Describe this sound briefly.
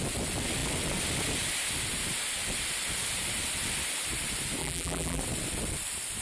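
Heavy tropical downpour in a storm: a steady roar of rain pouring off roof edges and splashing onto concrete.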